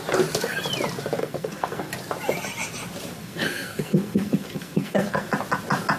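Kittens mewing faintly, one short falling mew about a second in. In the last second and a half there is a quick run of sharp taps, about five a second.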